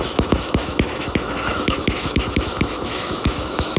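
Stylus tapping and ticking on a tablet screen while handwriting: an irregular run of sharp clicks, about four or five a second, with a pause of about a second past the middle.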